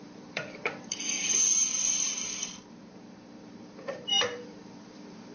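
A couple of sharp clicks, then Vihtavuori N570 smokeless powder pouring through a baffled powder transfer device and pattering into a brass scale pan as a dense high rattle for about a second and a half. Two more short clicks come a couple of seconds later.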